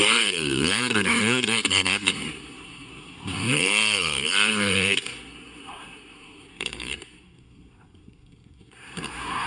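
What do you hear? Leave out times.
Dirt bike engines revving up and down again and again as the bikes accelerate and brake through turns.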